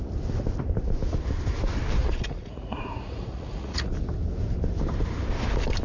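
Wind buffeting the microphone in a steady low rumble, with a few sharp clicks and knocks as a spinning rod and reel are handled; the sharpest click comes about four seconds in.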